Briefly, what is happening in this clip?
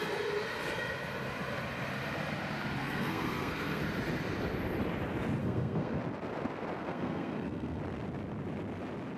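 Florida East Coast freight train rolling past at speed, its wheels clattering on the rail joints over a steady rush of noise, heard from a car running alongside.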